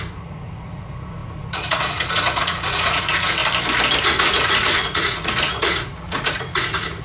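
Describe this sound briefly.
Electric coin counting machine running coins through to count them, a dense rapid rattle of metal coins with a thin steady high whine.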